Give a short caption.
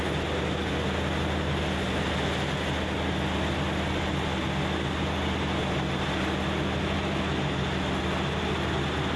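John Deere self-propelled forage harvester chopping maize: the big diesel engine and chopping gear run steadily under load.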